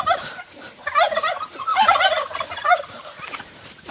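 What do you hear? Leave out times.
Domestic turkeys gobbling, three or four quick warbling runs one after another.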